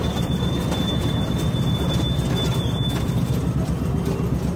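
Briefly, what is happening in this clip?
Steady low rumble of roadside street noise.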